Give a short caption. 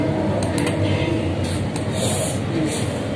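A few faint, scattered single clicks of a computer mouse and keyboard over quiet room tone.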